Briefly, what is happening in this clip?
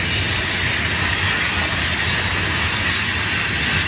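A train rolling past: a steady rumble of wheels on the rails with a continuous high-pitched squeal or screech over it.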